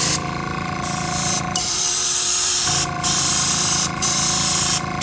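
Larger, industrial-type airbrush spraying thin paint in short hissing bursts of about a second each, with brief breaks between them as the trigger is let off, over a steady hum.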